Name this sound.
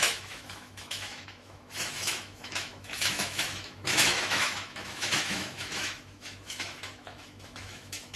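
paper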